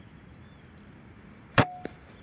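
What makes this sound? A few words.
rifle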